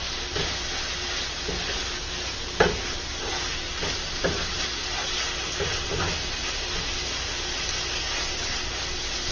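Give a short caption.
Chopped chicken and tomato sizzling steadily in a nonstick frying pan as a wooden spatula stirs and scrapes through it, with now and then a sharper knock of the spatula against the pan.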